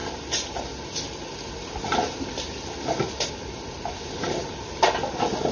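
Dried areca nuts clattering and rolling as a long-handled rake drags them across a cement drying floor: irregular scrapes and knocks, busiest about four and a half seconds in.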